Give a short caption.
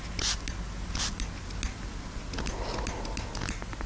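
Stylus writing by hand on a tablet's touch screen: faint, irregular light taps with a few short scratchy strokes.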